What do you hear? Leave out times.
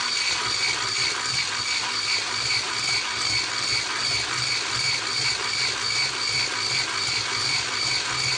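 Electric hand mixer's motor running steadily with a whine, its wire whisk beaters whipping eggs into a thick foam in a bowl.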